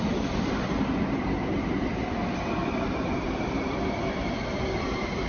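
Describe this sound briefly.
Electric metro train running along the track with a steady rumble and a motor whine that falls slowly in pitch.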